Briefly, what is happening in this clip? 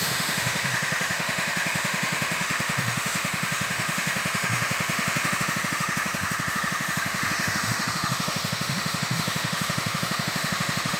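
Small engine driving a mini extruder for floating fish-feed pellets, running steadily with a fast even beat.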